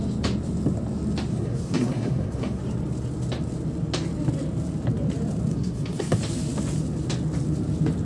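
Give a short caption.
Kitchen knives chopping vegetables on plastic cutting boards.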